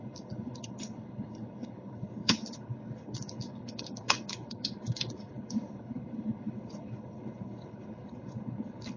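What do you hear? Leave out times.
Irregular small clicks and taps of fingers handling the open laptop's internal parts during disassembly.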